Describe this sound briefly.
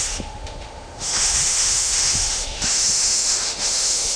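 Miniature live-steam locomotive starting away: a knock.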